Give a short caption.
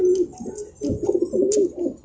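Domestic pigeons cooing in several low, wavering phrases, with about three sharp clicks from scissors snipping open a small plastic container.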